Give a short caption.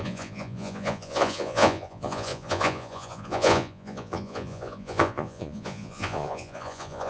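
Irregular clicks, taps and knocks of a Dell desktop motherboard being handled and seated into a metal computer case, board and parts clattering against the chassis, over a low steady hum.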